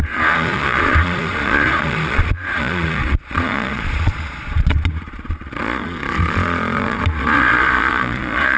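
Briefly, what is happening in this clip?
2008 Honda CRF250R's single-cylinder four-stroke engine revving up and down hard as the bike is ridden around a motocross track, with several sharp knocks along the way.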